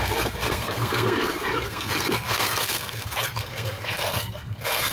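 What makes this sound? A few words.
tissue paper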